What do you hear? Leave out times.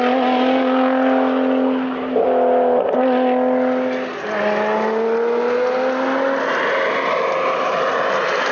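Lotus Exige Sport 410's supercharged V6 driven hard, its note climbing as it revs and dropping at each gear change, again and again.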